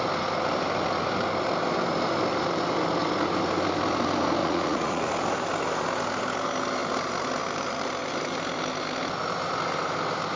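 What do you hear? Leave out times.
1976 John Deere 450-C crawler bulldozer's diesel engine running steadily under load as the blade pushes a pile of dirt and rock.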